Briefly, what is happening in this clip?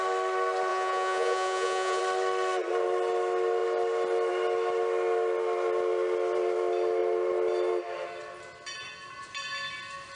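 Steam locomotive's whistle sounding the grade-crossing signal: two long blasts, a short one.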